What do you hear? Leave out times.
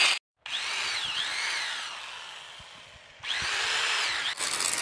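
Electric grinder running while a steel knife blade is pressed against its spinning wheel, grinding the blade, in several short cuts that stop and start abruptly.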